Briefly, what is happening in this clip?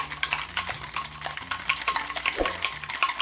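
Ice cubes rattling rapidly inside a stainless steel cocktail shaker being shaken hard to mix a creamy drink.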